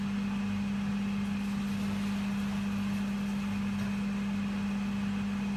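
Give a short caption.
Steady low electrical hum of a kitchen appliance or fan.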